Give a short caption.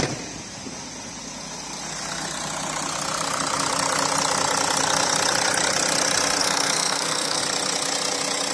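Porsche Macan diesel's V6 turbodiesel idling steadily with a light diesel clatter, just started after a coolant flange replacement.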